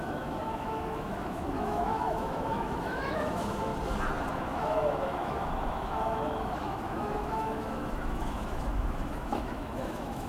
Gare Saint Sauveur
between the visual and the visceral